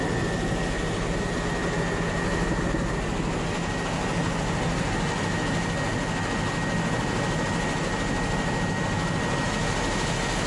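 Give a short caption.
Helicopter engine and rotor noise heard from inside the cabin in flight: a loud, steady drone with a thin, high whine held throughout.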